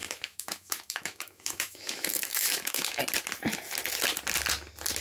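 Thin plastic foil pouch crinkling as it is handled and opened: a dense, irregular run of crackles that grows busier about two seconds in.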